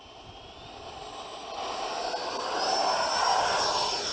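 Electric ducted-fan RC jet's 80 mm fan spooling up on its takeoff run: a high whine that climbs in pitch and then holds, over a rush of air that grows louder as the jet comes down the runway, loudest about three and a half seconds in and easing slightly at the end.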